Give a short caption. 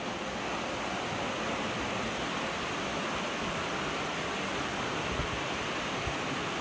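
Steady rush of water pouring over rocks in a mountain stream below a waterfall.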